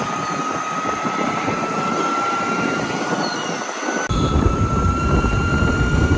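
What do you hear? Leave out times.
Electric scooter on the move: the motor's thin whine rises slowly in pitch as it gathers speed, over steady wind and road noise. The sound changes abruptly several times where short clips are joined.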